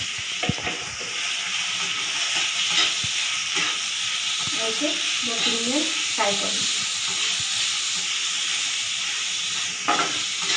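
Sliced onions sizzling in hot oil in a kadai, stirred with a steel spatula that scrapes and taps against the pan. The sound cuts off suddenly near the end.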